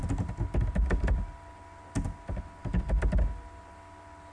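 Typing on a computer keyboard: two quick runs of keystrokes, one in the first second or so and another from about two to three and a half seconds in.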